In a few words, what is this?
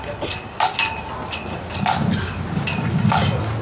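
metal clink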